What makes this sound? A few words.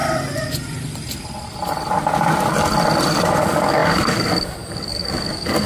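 rooster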